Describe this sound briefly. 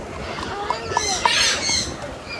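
Parrots squawking, a string of harsh calls.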